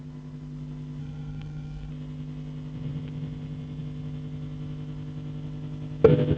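Harsh ambient noise track: a steady drone of several layered low tones, broken near the end by a sudden loud burst of dense harsh noise that keeps going.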